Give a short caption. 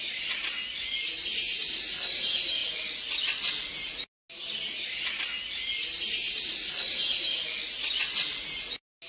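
Birds chirping in a continuous, busy chatter of high calls.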